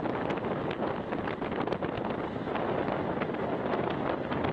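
Loud, steady wind rush on a microphone held at the open window of a moving passenger train, mixed with the train's running noise on the track and irregular short clicks.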